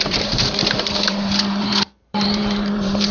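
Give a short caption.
Police body-camera recording played back: a steady low hum with irregular clicks and rustling from the camera being handled as the officer moves.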